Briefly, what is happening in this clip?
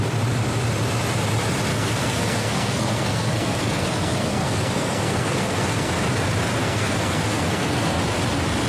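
Tank wagons of a long freight train rolling past close by: a steady, loud noise of wheels on rail.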